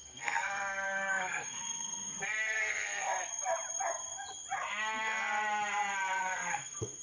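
Newborn puppies crying: three long, wavering cries, each rising and then falling in pitch, the last and longest about two seconds.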